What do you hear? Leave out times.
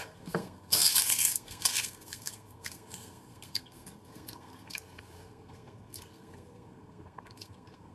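A person chewing food close to the microphone.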